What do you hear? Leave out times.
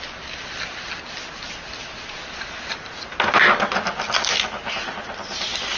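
Mini blending brush rubbing ink softly through a stencil onto card.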